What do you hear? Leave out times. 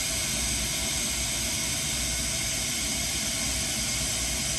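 Water running through a newly installed frost-free outdoor spigot (sillcock) and its supply line as a leak test of the Sharkbite push-fit fittings.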